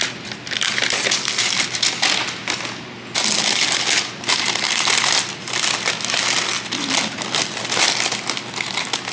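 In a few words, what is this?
paper wrapper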